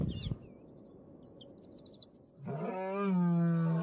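A lion gives a loud, long roaring call held on one low pitch, starting about two-thirds of the way in. Before it come a short bird call at the start and faint bird chirping.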